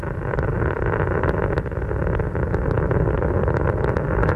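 Space Shuttle Atlantis's solid rocket boosters and three main engines during ascent: a steady, dense rumble with a continuous crackle. The main engines are at 104% thrust, just before the throttle-down for max Q.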